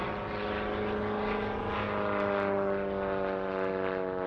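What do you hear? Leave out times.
One Design aerobatic propeller plane flying a display.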